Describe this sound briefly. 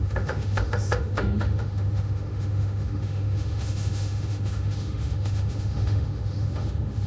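Gloved hand tossing and mixing rice grains with grated carrots in a large pot: rustling of the grains.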